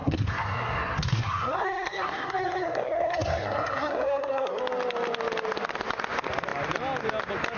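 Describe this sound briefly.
Kendo kiai.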